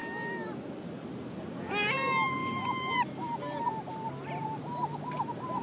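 A gull calling: a short mewing note at the start, then about two seconds in a loud, drawn-out wail that breaks into a fast run of short repeated yelps, several a second. This is the gull's long call.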